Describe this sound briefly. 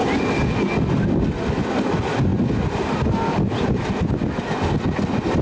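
Steady rumble and rattle of a moving passenger train heard from inside a coach by an open window or door, with wheels clicking over the rails.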